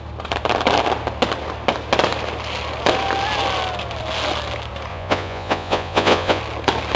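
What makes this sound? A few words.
fireworks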